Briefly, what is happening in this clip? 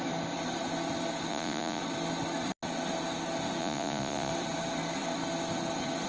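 Cooling fan of an Electroglass 4090µ+ power supply module running while the module is powered for testing: a steady whir with a low hum.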